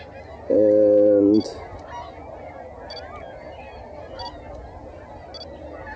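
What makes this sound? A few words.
outdoor ambience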